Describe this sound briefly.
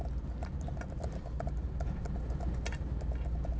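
Typing on a computer keyboard: a run of quick, light keystrokes entering a username and password, over a steady low room hum.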